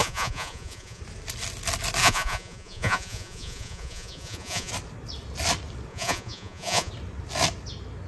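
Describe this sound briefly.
Large kitchen knife chopping green onions and herbs on a wooden cutting board.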